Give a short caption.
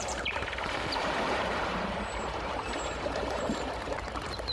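Small birds chirping.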